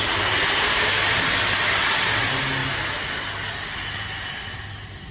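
A loud hiss like rushing air, swelling about half a second in and then slowly fading away.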